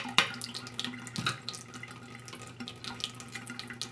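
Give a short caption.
Bathroom sink faucet turned on to a thin stream, the water splashing steadily into the open drain.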